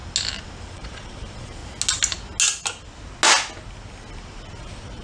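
Sharp metallic clicks and clinks from an air compressor piston and its connecting rod being handled and turned over for inspection. There are a few scattered clicks, closely bunched around one and a half seconds in, then two louder sharp ones.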